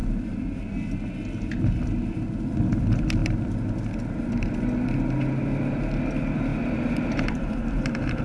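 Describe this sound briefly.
Vauxhall Astra VXR's 2.0-litre turbocharged four-cylinder engine running at speed, heard from inside the cabin with tyre and road noise.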